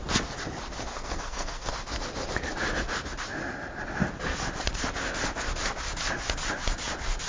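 A cloth rag in a gloved hand rubbing wood stain onto a sanded wooden board, in quick repeated wiping strokes; a faint, even scrubbing.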